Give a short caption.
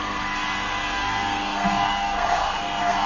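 Corded electric hair clippers buzzing steadily as they cut hair.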